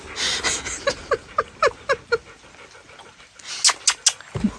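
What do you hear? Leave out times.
A Rottweiler panting in repeated breathy puffs.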